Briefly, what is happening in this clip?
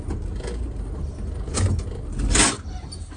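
Mercedes-Benz 307D's four-cylinder diesel engine running with a low, steady rumble as the van rolls slowly over gravel, heard from inside the cab.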